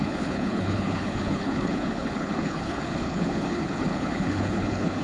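Steady rushing of a large jet of water shooting from a dam's outlet and crashing into the river below.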